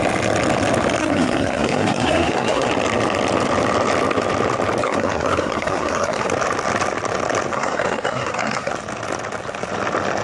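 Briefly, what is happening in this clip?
A small wheeled cart rolling and rattling along a rough asphalt road, growing fainter as it moves away.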